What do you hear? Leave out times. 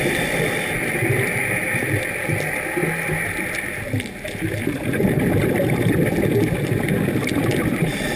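Underwater noise heard through a GoPro Hero2 dive housing: a steady, muffled gurgling rush of water, with a few faint sharp clicks.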